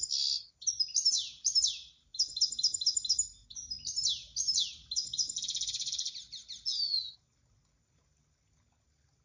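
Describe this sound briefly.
An emprit (munia) singing three bouts of rapid, high-pitched chirps and trills.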